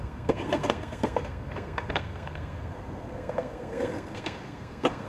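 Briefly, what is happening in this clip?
Skateboard rolling on rough concrete, the wheels rumbling, with several sharp clacks of the board striking the concrete.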